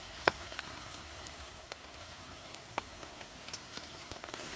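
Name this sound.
zipper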